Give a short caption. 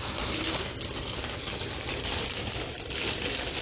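Crinkling, rustling handling noise with many small scattered clicks, as of plastic or the recording device being handled.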